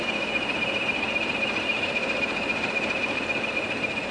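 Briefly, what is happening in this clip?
Diesel locomotives idling at a standstill: a steady engine hum with a continuous high whine over it.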